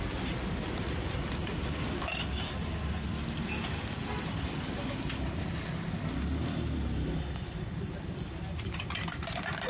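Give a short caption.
Street ambience.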